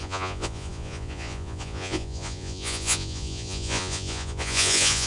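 Clear plastic packaging tray from a doll box crinkling and crackling as it is handled and pulled out, with scattered sharp clicks and a louder crackle about five seconds in.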